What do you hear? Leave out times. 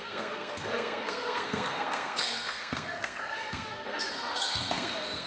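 Basketball game in a gym: a ball bouncing on the hardwood court among voices calling out.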